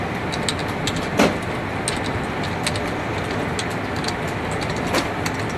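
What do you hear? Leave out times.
Typing on a Dell computer keyboard: irregular key clicks.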